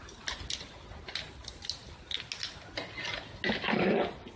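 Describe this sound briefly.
Light clicks and taps of hand tools and test leads being handled on a workbench.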